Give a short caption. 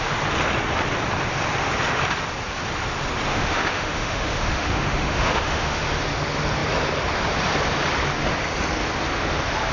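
Ocean waves breaking and surf washing, with wind buffeting the microphone and the low drone of outboard boat engines under it.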